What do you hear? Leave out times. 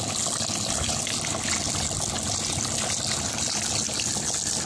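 Running water, a steady stream pouring and splashing.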